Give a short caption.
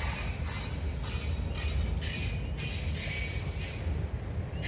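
Freight train passing close by.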